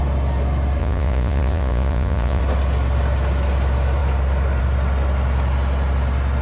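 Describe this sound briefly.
Komatsu motor grader's diesel engine running steadily as the machine spreads gravel, a deep, loud drone.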